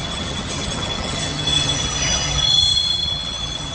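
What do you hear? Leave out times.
Freight cars of a manifest freight train rolling past: a steady low rumble of steel wheels on rail.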